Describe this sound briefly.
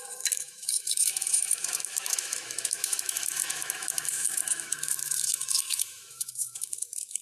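Dwarf hamster cracking and husking sunflower seeds with its teeth.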